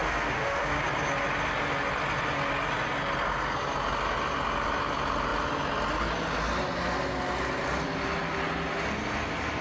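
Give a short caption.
1985 Liebherr 932 crawler excavator's diesel engine running steadily, a loud low engine sound whose tone shifts from moment to moment.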